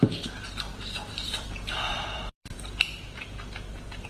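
Close mouth sounds of chewing a steamed garlic scallop: soft wet clicks and smacks, with a sharper click just after the start and a brief break in the sound just past halfway.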